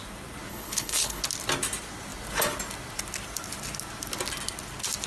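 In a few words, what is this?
handling noise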